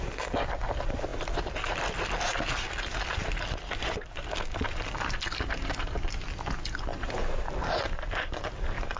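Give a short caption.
Close-miked chewing and biting of a fresh Vietnamese spring roll in its rice-paper wrapper: a dense, irregular run of crunches and wet mouth clicks.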